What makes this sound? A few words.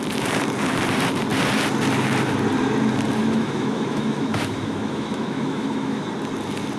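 parakeet wings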